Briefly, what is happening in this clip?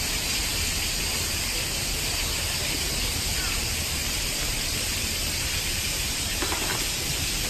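Outdoor garden ambience.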